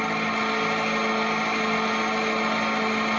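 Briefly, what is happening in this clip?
A steady drone of many instruments together holding the notes A and E, a dense sustained chord with no rhythm or change.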